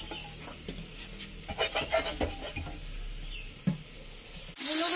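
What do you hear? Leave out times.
Grated radish frying in hot oil in a wok.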